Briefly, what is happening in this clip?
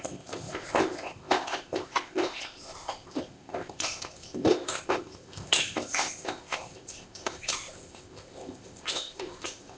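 Close-miked chewing of a mouthful of chicken curry and rice.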